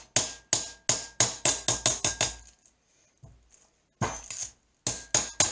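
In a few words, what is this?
hammer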